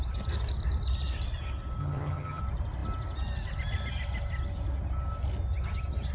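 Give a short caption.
Songbirds singing.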